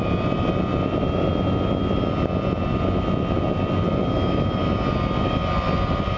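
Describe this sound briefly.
DJI Phantom quadcopter's electric motors and propellers whining steadily, heard close up from the camera mounted on the drone.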